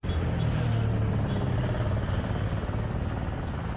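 Motor vehicle engine running close by, a low hum loudest in the first second and a half and then easing off, over steady street noise.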